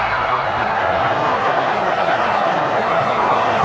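Steady noise of a large football stadium crowd, many voices blended into an even roar with no single voice standing out.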